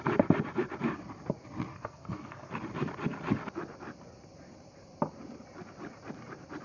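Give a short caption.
Red onion being grated on a stainless-steel box grater: runs of quick rasping strokes with short pauses.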